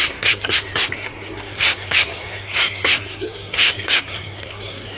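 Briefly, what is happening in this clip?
Hand trigger spray bottle squirting a soapy water, vinegar and dish-soap solution onto potted plants' leaves against aphids.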